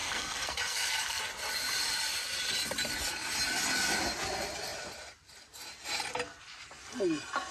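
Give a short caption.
Scraping and grinding of a hand-turned borewell drill pipe worked round by its T-handle in the ground, with a few metallic knocks and clinks.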